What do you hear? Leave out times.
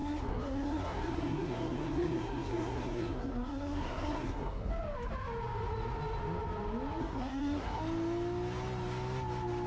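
Car engine revving hard on track.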